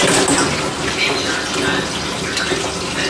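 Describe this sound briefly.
Kitchen tap running into a sink while mussels and clams are washed in fresh water. A few sharp knocks cut through.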